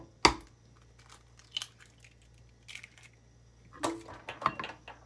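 An egg cracked open with one sharp tap about half a second in, followed by small crackles of the shell being pulled apart. A few light knocks follow around four seconds in.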